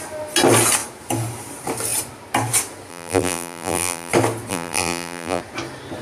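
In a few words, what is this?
spoon and pan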